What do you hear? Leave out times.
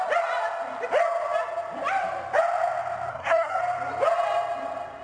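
Dog barking repeatedly.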